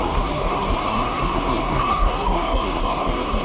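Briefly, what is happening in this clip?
An engine running steadily.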